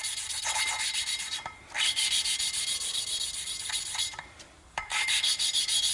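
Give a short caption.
Valve lapping: an intake valve being spun back and forth by hand against its seat in a Yamaha TMAX 500 cylinder head, with valve grinding compound rasping between the valve face and the seat.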